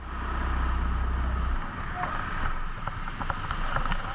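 A 14 hp rental kart engine running steadily, with a heavy low rumble that drops away after about two seconds.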